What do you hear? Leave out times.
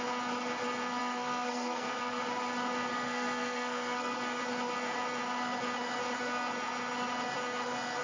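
CNC router's spindle motor running with a steady whine of several fixed tones while a small straight bit engraves lettering into an MDF lid, with a constant rush of cutting noise.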